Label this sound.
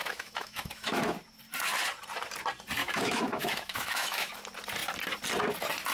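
object handling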